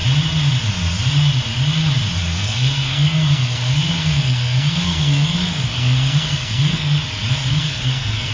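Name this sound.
spray gun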